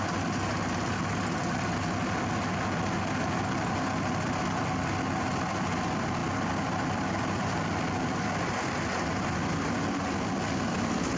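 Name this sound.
diesel engine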